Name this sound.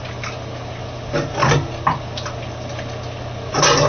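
ladle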